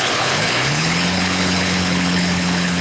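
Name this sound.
fire pump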